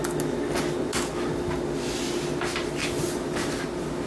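A few scattered key clicks on a laptop keyboard as a login password is typed, the loudest about a second in, over a faint steady hum.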